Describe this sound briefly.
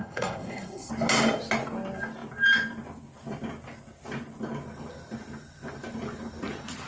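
Metal cooking utensils knocking, clinking and scraping against pans on a gas hob, in repeated short strikes.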